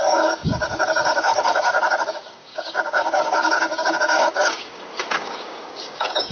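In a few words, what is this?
caliper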